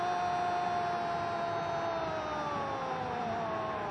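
A football commentator's long held goal shout, one sustained high note that sags in pitch near the end, over the steady roar of a celebrating stadium crowd.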